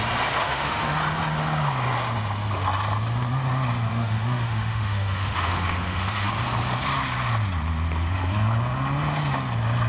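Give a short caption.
Rally car engines revving hard and dropping back again and again as the cars are thrown through turns on a wet gravel course, with a hiss of flung gravel and water.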